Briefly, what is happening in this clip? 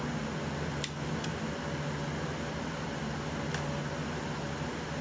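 Steady whir of cooling fans with a low hum underneath.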